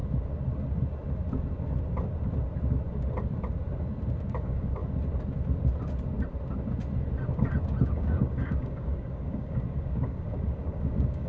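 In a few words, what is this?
ambient rumble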